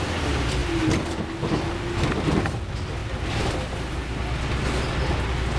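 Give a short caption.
City bus driving along a street, heard from inside.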